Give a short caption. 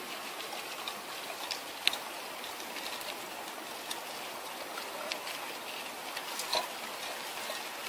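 Wet sand and shallow seawater being worked by gloved hands.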